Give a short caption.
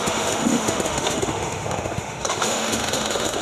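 Enduro dirt-bike engines running at low revs as the bikes pick their way over boulders.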